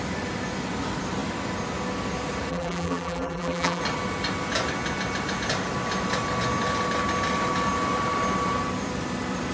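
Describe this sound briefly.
Fully automatic horizontal hydraulic baler running, its motor and pump giving a steady hum with a few held tones.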